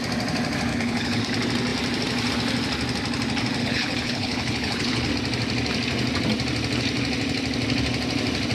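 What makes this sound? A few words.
machinery engine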